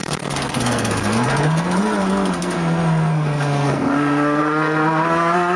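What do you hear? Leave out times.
Peugeot 106 race car's four-cylinder engine under hard acceleration, heard from inside the cabin. The pitch climbs through the gears.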